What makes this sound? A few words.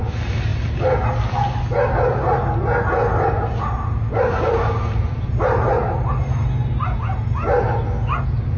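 dog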